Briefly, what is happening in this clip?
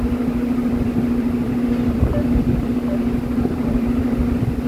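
A machine running with a steady hum: one constant low tone over a rumble, unchanging throughout.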